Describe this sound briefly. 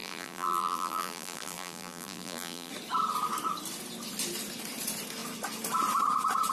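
Local (kampung) zebra doves cooing in rapid staccato trills around one pitch. A few short phrases come first.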